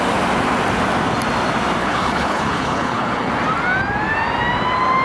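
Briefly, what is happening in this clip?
Fire engine siren wailing: one slow rise and fall in pitch.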